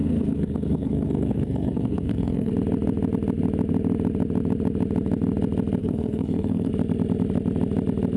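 Dirt bike engine running loud at a steady speed, its rapid firing pulses heard from the rider's helmet camera. Near the end it cuts off abruptly as the bike comes to a stop.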